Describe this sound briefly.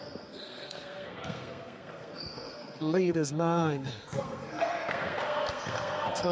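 A basketball bouncing on a hardwood gym floor in a large, echoing hall, with scattered voices of players and onlookers.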